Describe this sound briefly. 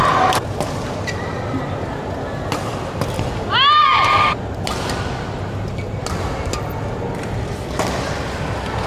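Badminton singles rally in an indoor sports hall: sharp racket strikes on the shuttlecock and players' footwork on the court, over a steady murmur of hall noise and distant voices.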